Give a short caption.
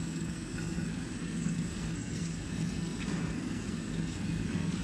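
Automatic paratha production line running: the electric motors driving its dough-sheeting rollers and conveyor belt give a steady, even low hum, with faint clicking over it.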